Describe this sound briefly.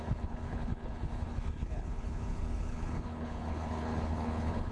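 A boat's outboard motor running steadily at cruising speed, pushing the boat across open water, with wind buffeting the microphone.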